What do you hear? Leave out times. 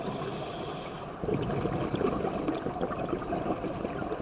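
Scuba regulator breathing, picked up underwater through a GoPro housing.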